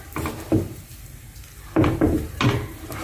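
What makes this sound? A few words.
spoon stirring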